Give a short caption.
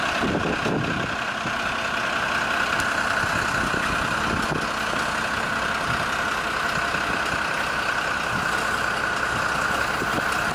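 Iveco Eurocargo 135E23 truck's diesel engine running steadily to power the hydraulics of its truck-mounted aerial work platform as the boom and basket move, with a steady high whine over the engine and a few brief low swells.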